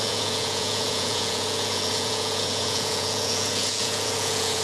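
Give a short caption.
Old Farmall 806 tractor engine running steadily under load while pulling a hay baler in the field.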